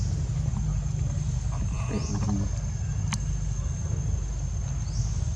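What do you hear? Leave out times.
Outdoor ambience: a steady high-pitched drone with a few short rising chirps and a soft low rumble.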